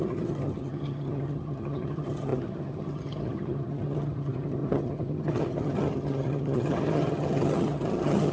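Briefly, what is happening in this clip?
Small river boat's motor running steadily.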